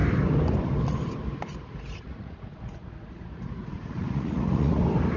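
Vehicles passing on a road, two swelling and fading by in turn, with a few faint clicks in between.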